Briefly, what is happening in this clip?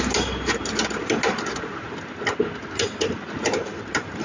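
Irregular small metallic clicks and rattles of a hex key working the terminal screws of a DC circuit breaker as cable lugs are tightened into it, with a few louder knocks.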